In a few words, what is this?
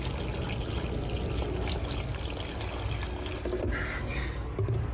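pouring liquid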